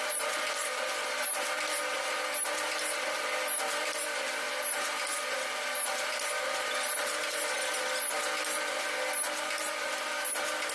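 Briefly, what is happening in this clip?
YIWEI YFT100 stretcher bar tenoning machine running, a steady mechanical whine from its cutters and motors.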